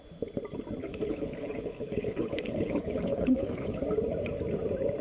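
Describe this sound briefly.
Scuba breathing through a regulator heard underwater.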